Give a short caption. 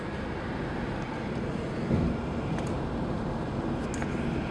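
Steady road and engine noise inside a moving car's cabin.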